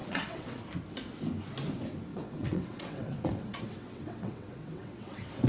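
Scattered light knocks and clicks, with four brief high clinks, over a low room murmur.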